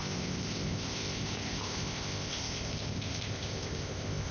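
A steady low mechanical hum, with a few faint light clinks about halfway through.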